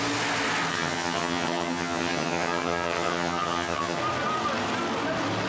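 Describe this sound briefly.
IMCA Modified dirt-track race cars' V8 engines running hard around the oval, their pitch rising and falling as cars pass, with voices over them.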